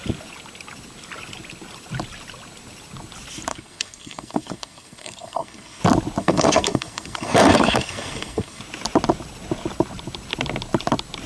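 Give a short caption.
Water splashing and sloshing at the side of a kayak as a lingcod is held and worked at the surface, in irregular loud bursts.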